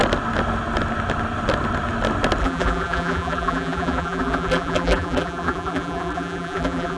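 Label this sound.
outboard motor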